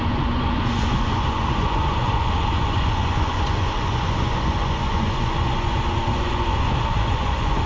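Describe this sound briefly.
Wind rushing over the camera microphone with tyre and road rumble from a road bike coasting fast downhill. A steady high hum runs through it, and lower tones rise and fall several times.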